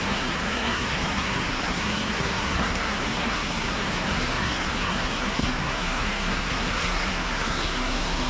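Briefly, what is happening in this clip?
Off-road 4x4 vehicle driving, a low engine drone under a steady rushing noise.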